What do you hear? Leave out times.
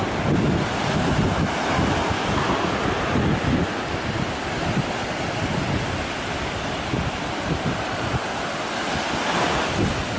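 Mediterranean surf: small waves breaking and washing in.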